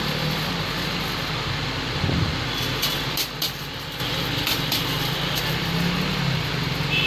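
A few sharp clicks and taps as a smartphone and tools are handled on a repair bench, clustered in the middle, over a steady low hum.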